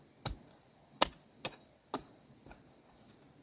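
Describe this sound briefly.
A series of about a dozen sharp, uneven knocks and clicks.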